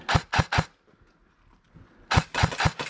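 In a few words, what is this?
airsoft gun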